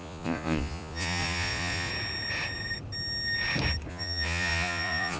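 Power drill driving Phillips-head screws into a third brake light on a pickup's cab roof. The motor whines steadily, starting about a second in, stops briefly twice, and cuts off shortly before the end. There are a few light clicks before it starts and a sharp click about three and a half seconds in.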